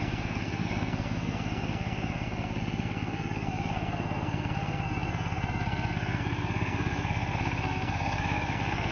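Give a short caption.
The Saifing 12-horsepower single-cylinder diesel engine of a two-wheel power tiller running steadily under load, pulling the tiller on rubber wheels through wet paddy mud.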